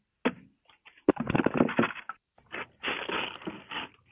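Sharp whacks on a wooden cap rail piece, two about half a second apart, then a harder one about a second in. A long stretch of crackling and scraping follows as the piece breaks loose from its epoxy bedding.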